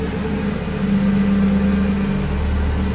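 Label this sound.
car engine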